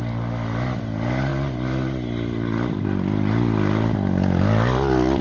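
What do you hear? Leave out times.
Trail motorcycle engine riding a rough dirt track, its pitch rising and falling again and again as the throttle is opened and closed.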